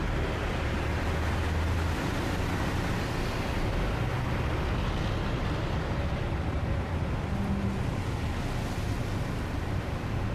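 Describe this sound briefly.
Semi-trucks and cars driving through floodwater on a freeway: a steady rush of tyres throwing spray, with the engines of passing vehicles, swelling and easing as each one goes by.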